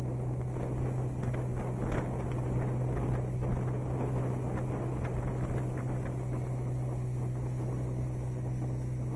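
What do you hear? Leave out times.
Small motorboat's engine running steadily underway, a constant low drone.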